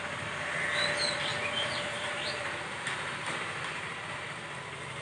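Steady background noise, with a few short high chirps between about a half and two and a half seconds in.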